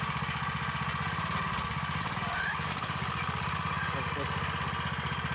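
A homemade four-wheel-drive mini-tractor's 15 hp Lifan walk-behind-tractor engine runs steadily with a fast, even pulse as the tractor drives slowly over snow.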